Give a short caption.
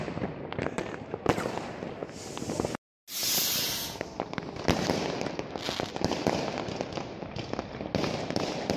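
Many fireworks going off at once: a dense, irregular run of sharp bangs and crackling from rockets and firecrackers.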